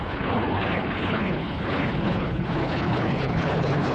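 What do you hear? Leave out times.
Boeing 737 airliner's twin jet engines roaring as it flies low overhead.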